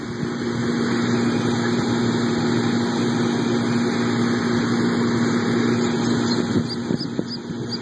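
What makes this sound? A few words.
motor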